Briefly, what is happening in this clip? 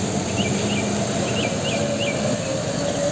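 A UD Trucks fuel tanker's diesel engine running as it drives along a wet road, with a steady rush of tyre noise and a whine rising slowly in pitch.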